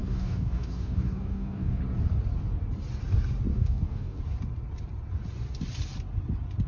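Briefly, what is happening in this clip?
Car engine and tyre noise heard from inside the cabin while driving: a steady low rumble.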